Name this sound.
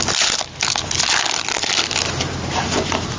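foil wrapper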